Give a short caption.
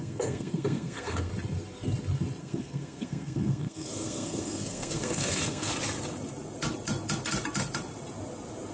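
Wooden spatula stirring chicken curry in a pan, with scattered knocks and scrapes against the pan.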